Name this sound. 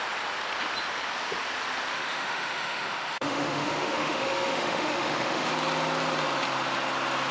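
vehicle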